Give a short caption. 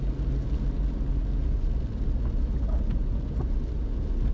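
Car running noise heard inside the cabin while driving on wet, rainy streets: a steady low rumble of engine and tyres.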